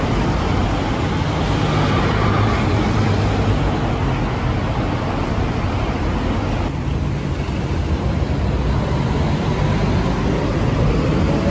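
City street traffic noise: a steady low rumble of passing vehicles, with a faint rising whine near the end.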